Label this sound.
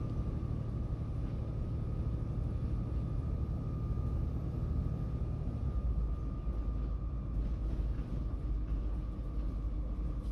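bus engine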